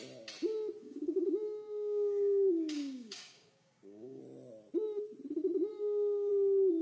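Puter pelung (ringneck dove) giving two long coos. Each opens with a bubbling, rolling trill and runs into a long held note that falls away in pitch at its end. Short hissing noises come at the start of the first coo and just after its end.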